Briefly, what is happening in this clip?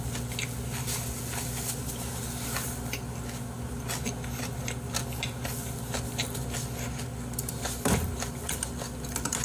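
Close-up mouth sounds of a person chewing a big mouthful of bossam, with scattered wet clicks.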